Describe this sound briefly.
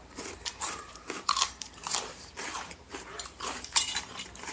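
Close-up eating sounds: wet chewing and lip smacks from two people eating rice and curry with their hands, with irregular sharp clicks and occasional taps of fingers against the plates.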